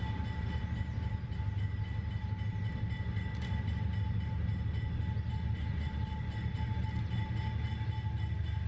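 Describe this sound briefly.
GE BB36-7 diesel-electric locomotives pulling a loaded freight train past, their engines running heavily with a deep steady rumble and a steady high whine.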